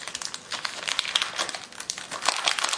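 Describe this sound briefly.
Plastic packaging crinkling and paper rustling as a wrapped pack of planner insert sheets is handled.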